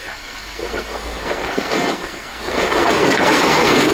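Jeep Wrangler Rubicon's engine running as the Jeep crawls over wet rocks, getting louder about three seconds in, with voices in the background.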